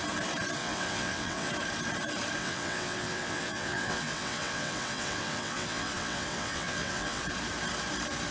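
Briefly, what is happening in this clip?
KitchenAid stand mixer motor running steadily with a faint steady whine, driving the fruit and vegetable strainer attachment as it presses cooked apples into applesauce.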